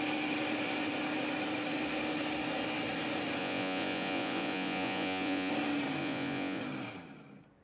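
Electric mixer grinder with a stainless steel jar running steadily, grinding cooked chana dal with spices into a paste. Its motor winds down and stops about seven seconds in.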